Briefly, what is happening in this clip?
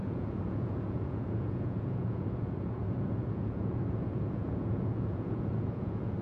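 Steady road noise of a car driving along a motorway: tyre and wind noise with a low hum, holding level without any change.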